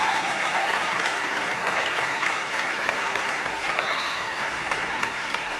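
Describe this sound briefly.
Audience and performers applauding steadily without a break, with voices calling out here and there over the clapping.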